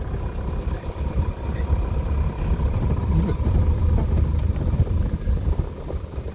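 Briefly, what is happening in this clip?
Vehicle driving slowly along a rough dirt track, its engine running and body rumbling.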